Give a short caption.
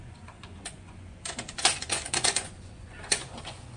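Plastic and metal parts of an HP LaserJet M26a laser printer clicking and clattering as its covers are pried and lifted off with a screwdriver: scattered sharp clicks and knocks, with a couple of longer scraping rubs.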